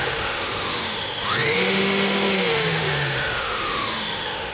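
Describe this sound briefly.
Brushless 2852 motor (2650 KV) and gear drivetrain of a RLAARLO AM-D12 1/12 RC desert truck, wheels spinning free in the air, whining up and down with the throttle.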